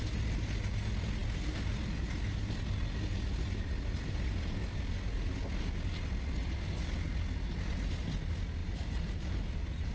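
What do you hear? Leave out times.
Covered freight wagons of a long goods train rolling past, with the steady rumble and clatter of steel wheels on rail.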